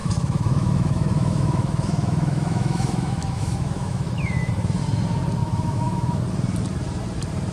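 A motorbike engine running steadily, its pulsing hum fading slightly over a few seconds. About halfway through there is one short, high, falling chirp.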